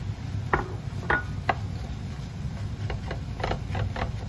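A spatula knocking and scraping against a nonstick frying pan while stirring cauliflower rice into a kimchi and pork belly stir-fry. There are three separate knocks, then a quicker run of taps in the second half.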